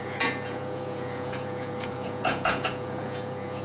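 Wooden spoon stirring rice in a metal pot, knocking lightly against it: one tap near the start and two close together a little past halfway, over a steady low hiss.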